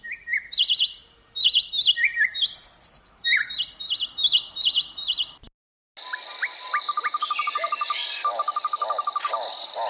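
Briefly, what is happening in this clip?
Hens clucking in short repeated notes.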